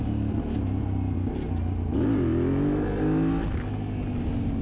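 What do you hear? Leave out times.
Yamaha Raptor quad with a swapped-in Yamaha MT-07 689 cc parallel-twin engine, ridden and accelerating.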